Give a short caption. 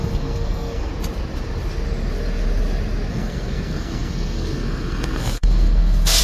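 Road traffic on a town street: vehicles passing steadily.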